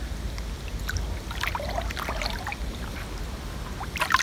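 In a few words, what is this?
water splashing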